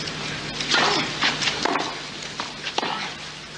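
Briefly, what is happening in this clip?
Tennis rally on a clay court.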